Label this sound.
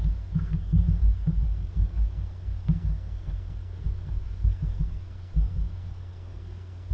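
button presses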